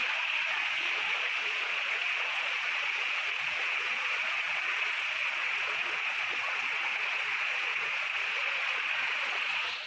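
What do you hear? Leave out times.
Shallow rocky stream rushing and splashing over boulders and small cascades: a steady, loud rush of water.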